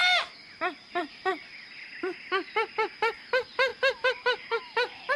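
An animal calling in a rapid series of short hoots, each rising and falling in pitch. One loud call comes first, then a few spaced ones, then a fast run of about four a second. A steady high-pitched tone hums underneath.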